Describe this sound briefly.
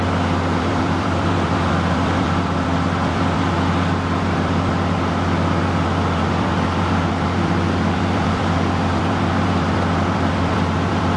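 Tractor diesel engine running steadily under load as it pulls through a wet field, a constant low drone with no change in pitch.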